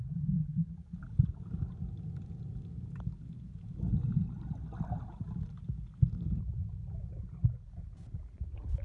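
Muffled underwater noise: a low, irregular rumble of water moving around the submerged recorder, with scattered soft knocks and gurgles.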